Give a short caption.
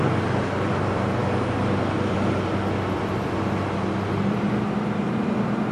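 Diesel engine of a John Deere excavator running steadily.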